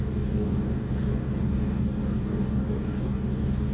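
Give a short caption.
A steady low mechanical hum at an even level.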